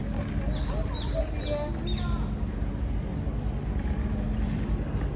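Small birds chirping: a few short, high, falling chirps in quick succession near the start and again near the end, over low background noise and indistinct voices.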